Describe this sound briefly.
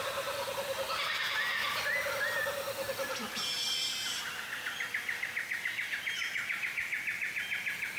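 Laughing kookaburra calling.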